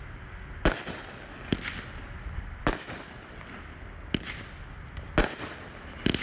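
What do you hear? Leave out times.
Consumer fireworks cake firing its shots in sequence.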